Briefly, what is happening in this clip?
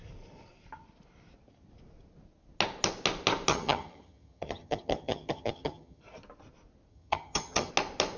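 Claw hammer driving small nails into the wooden roof boards of a birdhouse kit.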